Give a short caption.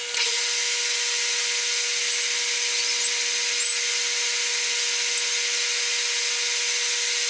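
Metal lathe turning down the outside diameter of a metal bar: a steady whine from the running lathe with the hiss of the cutting tool.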